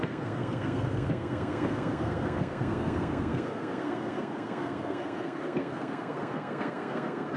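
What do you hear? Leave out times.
A Class 73 electro-diesel's engine running hard, with a high whine that has just risen and holds steady.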